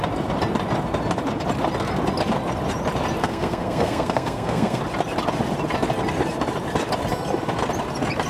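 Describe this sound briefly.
Loaded sugar-cane wagons on a narrow-gauge cane railway rattling along the track, with many short clicks and clanks over a steady rumble.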